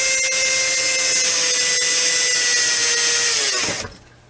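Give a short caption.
Cordless drill with a small bit boring a pilot hole into a hollow rib of a Club Car Precedent golf cart roof. The motor runs at a steady whine.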